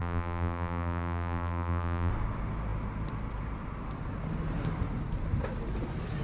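Car engine and road noise heard from inside the cabin of a moving car: a steady low hum with tyre and wind hiss, the engine note getting a little stronger about four and a half seconds in.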